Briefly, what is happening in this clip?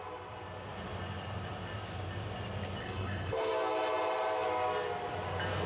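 Norfolk Southern freight locomotive's air horn blowing the grade-crossing signal as the train approaches: two long blasts, one short and a final long one, each a chord of several tones.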